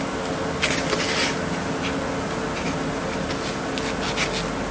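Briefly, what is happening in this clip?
Light, scattered clicks, taps and rustles of fingers handling a plastic caliper storage case with a foam insert, over a faint steady hum.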